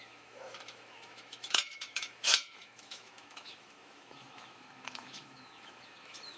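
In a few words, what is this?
cat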